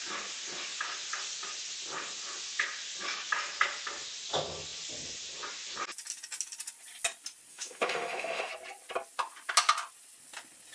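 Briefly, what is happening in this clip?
Food sizzling in a pan on a gas stove while a utensil stirs it, scraping and clinking against the pan many times.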